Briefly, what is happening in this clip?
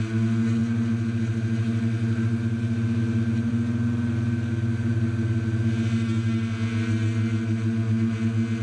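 Small quadcopter's electric motors and propellers running steadily, a loud even buzz with a low hum underneath, heard close up from on board the drone.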